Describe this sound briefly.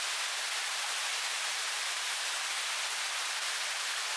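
A fast-flowing brook rushing steadily: an even, hissing rush of water with no low rumble.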